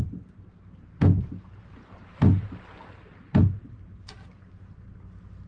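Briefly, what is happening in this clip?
Heavy thuds as a small fishing boat is hauled up from the water into a boathouse.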